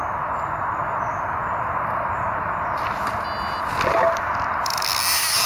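Steady rushing background noise. From about two and a half seconds in come scattered clicks and then a louder rustling as a fishing rod and its spinning reel are picked up and handled; this is loudest near the end.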